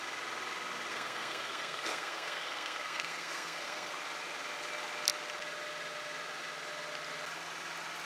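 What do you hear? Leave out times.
A steady machine-like hum with faint high whining tones, holding level throughout.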